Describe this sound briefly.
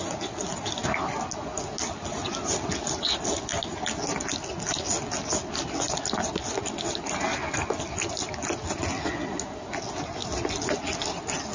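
A Don Sphynx mother cat licking her newborn kittens.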